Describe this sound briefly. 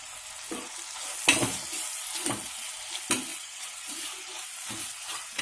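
Sliced onions sizzling as they fry in oil in a pot, with a spoon scraping and knocking against the pot many times as they are stirred.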